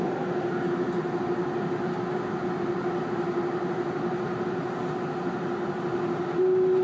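Interior of a Tobu 50090-series electric commuter train standing at a station: a steady hum with one held tone from the car's equipment. About six and a half seconds in, a slightly higher, louder tone sounds briefly and fades.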